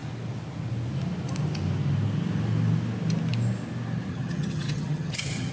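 Brown parcel tape being handled and cut with scissors: a low, uneven rasp through the middle, a few small snips, and a sharper noisy snip or rip near the end.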